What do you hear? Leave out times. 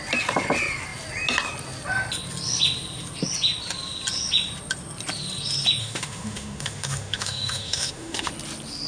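Wooden chopsticks tossing shredded papaya salad in a wooden bowl.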